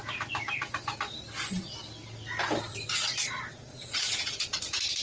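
Plastic spice packets crinkling and crackling in quick runs, mostly in the second half, as coriander powder is shaken out and the next packet is handled. A short chirp-like call comes about two and a half seconds in.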